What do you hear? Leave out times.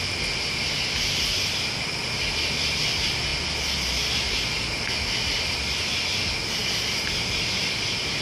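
Night chorus of crickets and other insects, a steady high-pitched trilling with a slight pulsing, over a faint low rumble.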